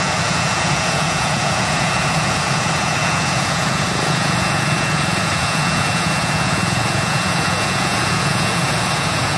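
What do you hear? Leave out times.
Airbus A320 jet engines running steadily on the runway: a constant rumble with a thin, steady high whine.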